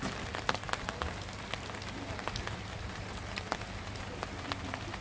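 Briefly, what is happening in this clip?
Light rain pattering.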